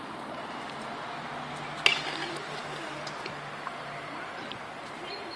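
A skateboard clacks once, a sharp hit with a short ring, about two seconds in, over a steady low hum.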